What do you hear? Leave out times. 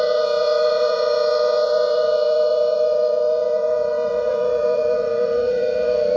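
Miniature ACA Hurricane siren sounding a two-note chord.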